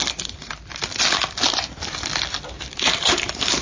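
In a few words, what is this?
card pack wrapper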